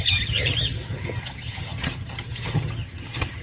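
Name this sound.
birds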